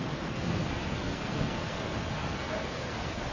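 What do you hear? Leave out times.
Muddy floodwater rushing down a city street as a fast torrent, a steady loud rushing noise.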